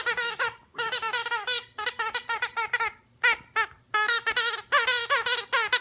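Dog chewing a plush zebra squeaky toy, making it squeak rapidly over and over in quick runs broken by short pauses.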